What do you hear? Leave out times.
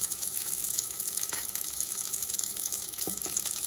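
Salmon fillet frying in hot oil in a cast-iron skillet: a steady sizzle dotted with small crackles and pops of spitting oil.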